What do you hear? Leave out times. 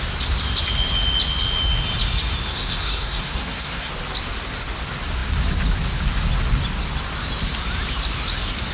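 Forest birdsong: several birds chirping and trilling in short phrases, over a faint steady high tone.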